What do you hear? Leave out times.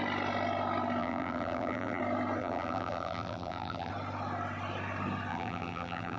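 Swaraj 834 XM tractor's three-cylinder diesel engine running steadily under load, hauling a loaded trolley through mud.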